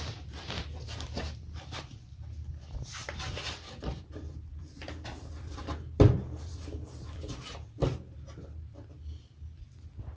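Hands rolling and pressing a long log of dough on a wooden board: soft, irregular rubbing and patting, with a sharper knock about two-thirds of the way through and another a couple of seconds later, over a low steady hum.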